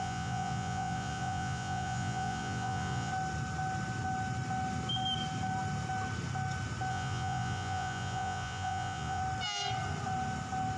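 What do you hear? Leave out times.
Level crossing warning alarm sounding a steady two-pitch tone over low traffic rumble. Four short horn blasts from the approaching CC 300 diesel locomotive cut across it.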